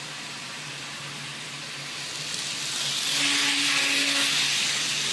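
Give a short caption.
Model trains running on a tabletop track layout: the rushing running noise of their wheels and motors swells and fades several times as trains pass close by, over a steady low hum.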